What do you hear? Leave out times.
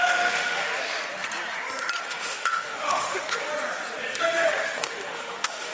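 Indistinct voices talking in a large sports hall, with a few scattered sharp knocks and taps.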